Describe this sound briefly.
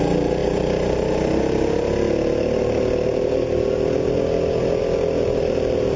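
Rental go-kart's small engine running hard through a lap, its pitch sagging and climbing again several times as the throttle is lifted for corners and opened on the straights.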